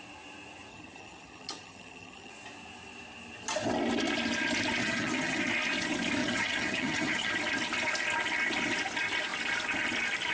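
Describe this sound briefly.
Vintage Kohler toilet flushing.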